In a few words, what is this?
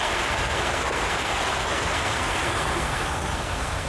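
stream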